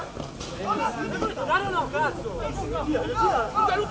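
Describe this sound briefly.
Several voices calling and talking over one another around a football pitch during play.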